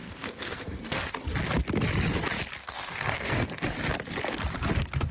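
Paper mailing envelope being handled and opened: loud crinkling and crumpling paper with irregular bumps of handling.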